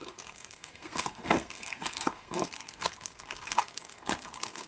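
Clear plastic wrapping on a booklet crinkling as it is handled and pulled out of a cardboard watch box: a run of irregular sharp crackles.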